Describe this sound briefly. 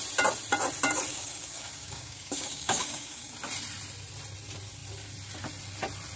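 Chilli chicken gravy sizzling in a metal pan while a slotted steel spatula stirs it, scraping and clicking against the pan.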